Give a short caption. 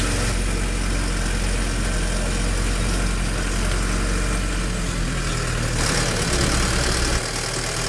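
Fendt 209 V vineyard tractor's engine running steadily, heard from inside the cab.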